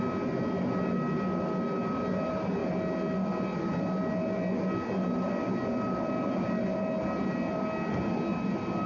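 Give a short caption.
A steady mechanical drone with several fixed whining tones, running without a break.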